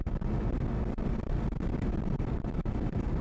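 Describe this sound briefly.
Loud, steady rumble of a car cruising at highway speed, heard from the dashboard inside the cabin: road and wind noise with no breaks.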